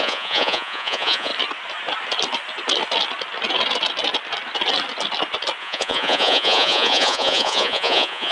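Ride noise inside a moving car: a dense rush of road and wind noise, full of quick rattles and knocks.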